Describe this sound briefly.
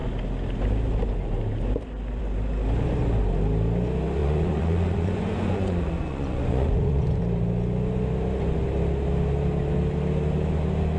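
Willys M38 jeep's four-cylinder flathead engine pulling the jeep along the road, rising in pitch as it accelerates.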